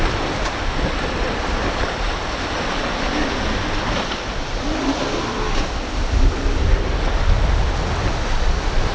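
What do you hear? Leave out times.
Choppy surf and breaking waves washing steadily, with wind rumbling on the microphone.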